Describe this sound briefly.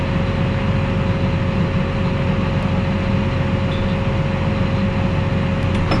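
John Deere 8R tractor's diesel engine idling steadily, heard inside the closed cab.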